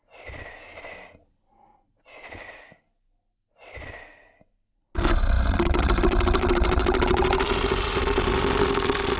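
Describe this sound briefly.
A series of made-up dinosaur calls.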